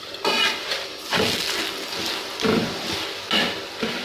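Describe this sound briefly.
A metal spatula clatters and scrapes against a flat metal tawa while a paratha is flipped and pressed as it fries in oil, with light sizzling.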